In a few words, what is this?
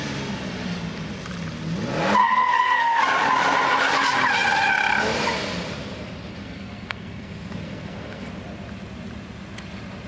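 tire squeal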